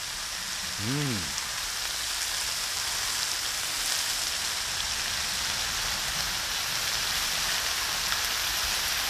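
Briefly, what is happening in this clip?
Thin-sliced pork belly and kimchi sizzling on a hot round griddle over a portable gas stove, a steady hiss.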